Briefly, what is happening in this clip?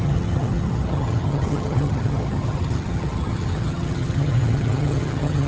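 Street traffic: a steady low engine rumble from vehicles on the road.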